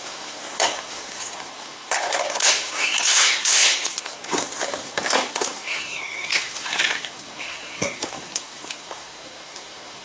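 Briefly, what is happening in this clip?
Metallic clicks and clacks of an FN FAL battle rifle being handled and loaded: the rifle is lifted off its rest and a magazine fitted.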